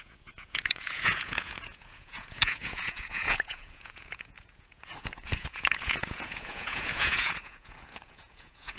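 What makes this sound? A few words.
creek water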